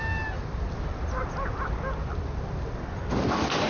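Rural outdoor ambience: the held tail of a rooster's crow fades out in the first half-second, followed by faint, scattered distant animal calls over a low hum. From about three seconds in, a run of loud scraping, clattering noises begins.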